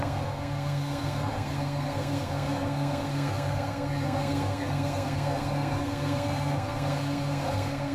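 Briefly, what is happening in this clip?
Boat engine running steadily at a constant speed, a loud, even low drone.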